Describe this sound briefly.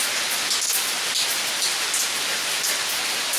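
Steady rain falling on trees and leafy undergrowth: an even hiss with frequent sharp drop hits close by.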